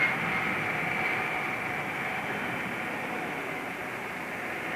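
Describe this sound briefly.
Jet airliner engines running on the runway.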